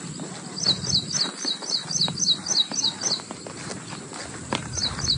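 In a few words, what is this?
bird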